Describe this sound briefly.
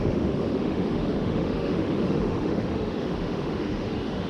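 Ocean surf breaking and washing up a sandy beach, a steady rush of waves, with wind buffeting the microphone.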